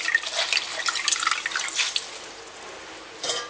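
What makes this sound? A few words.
water splashing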